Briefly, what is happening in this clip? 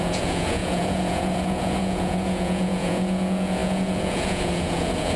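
Race car engine heard inside the stripped, roll-caged cabin, running hard.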